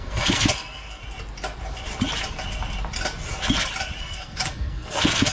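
Buffalo 6.5 hp four-stroke engine being cranked by hand with its recoil pull-starter: about four short pulls, roughly one every one and a half seconds, the engine turning over without catching. It has almost no compression, which the mechanic suspects comes from wrong piston rings.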